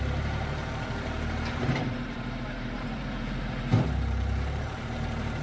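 Diesel farm tractor engine running steadily while pulling a loaded trailer, its low drone weakening for a couple of seconds mid-way. A short knock about two seconds in and a sharper, louder knock about four seconds in.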